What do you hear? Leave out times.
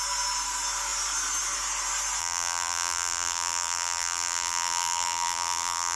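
Toy train's small electric motor whirring steadily as it runs around its plastic track, a constant hum with a high hiss.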